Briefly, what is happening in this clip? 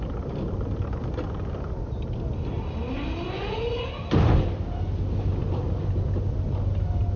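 Low rumble of heavy machinery.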